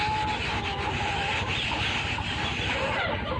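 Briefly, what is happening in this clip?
Hens clucking.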